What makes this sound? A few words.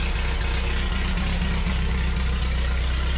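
car engine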